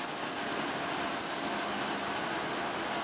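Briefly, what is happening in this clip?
Airbus A330-200 jet engines running at low power as the airliner comes onto its gate: a steady rushing noise with a high whistle.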